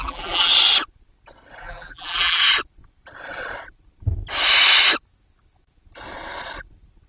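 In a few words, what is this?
barn owl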